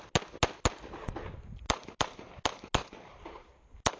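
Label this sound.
pistol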